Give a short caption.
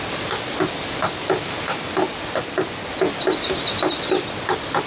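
Hammer strikes on green bamboo roofing poles.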